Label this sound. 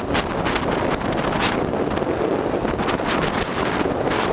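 wind noise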